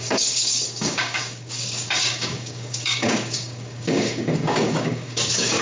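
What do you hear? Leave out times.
A hockey stick and hard objects clacking and knocking on a concrete garage floor: a string of sharp, irregular clatters, over a steady low hum.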